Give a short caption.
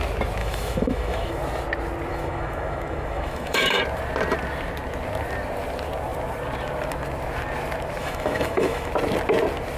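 Scattered, irregular sharp knocks and taps of dough being worked on a wooden board, with a knife and rolling pin, over faint background voices.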